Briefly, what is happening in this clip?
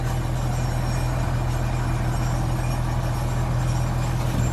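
Heavy diesel engine running steadily at low speed.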